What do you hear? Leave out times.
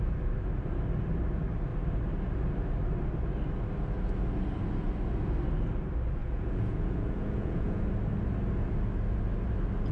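Suzuki EECO's 1.2-litre four-cylinder petrol engine running under way, with steady tyre and road noise.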